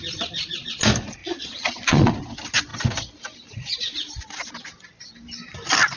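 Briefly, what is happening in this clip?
Scattered light clicks and knocks of aluminium window parts being handled.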